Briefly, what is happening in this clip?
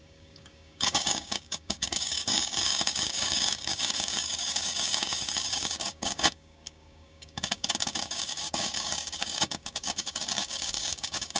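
MIG welder arcing on the steel floor pan of a car.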